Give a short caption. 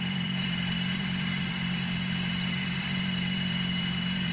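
Suzuki DS80's single-cylinder two-stroke engine on a dynamometer.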